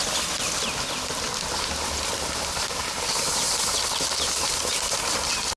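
Open-air ambience: a steady hiss with a low rumble and a few faint ticks, cutting out completely for a moment near the end.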